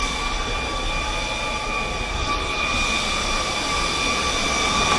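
Loud, steady high-pitched whine of a load bank's cooling fan running, which begins to wind down, its pitch falling, just before the end.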